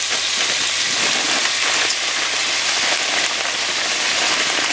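Chopped vegetables sizzling in hot oil in a stainless steel frying pan: a steady, even hiss with faint crackles, as peas are poured in near the end.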